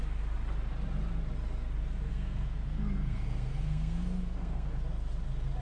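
A Troller T4's MWM diesel engine running steadily, a constant low rumble heard from inside the cab.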